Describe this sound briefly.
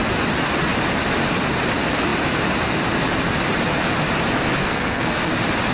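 Steady rush of a waterfall and river rapids: a constant, even roar of water that does not change.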